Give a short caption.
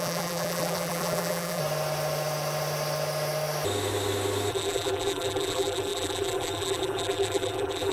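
Sieg C3 mini metal lathe running steadily while a carbide insert takes roughing cuts on 12L14 steel.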